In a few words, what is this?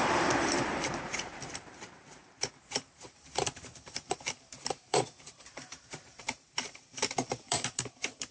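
ratchet wrench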